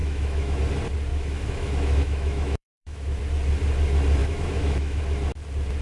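Car driving: a steady low engine-and-road rumble that cuts to silence for a moment about three seconds in, then starts again.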